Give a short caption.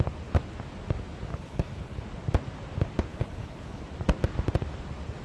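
Fireworks display.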